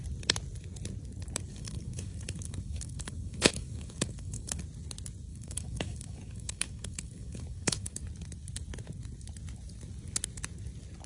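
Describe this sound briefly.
Wood campfire crackling with irregular sharp pops over a low steady rumble.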